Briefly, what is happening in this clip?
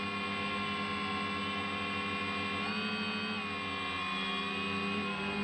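DJI Phantom quadcopter's motors and propellers whirring steadily, picked up by the drone's own onboard camera.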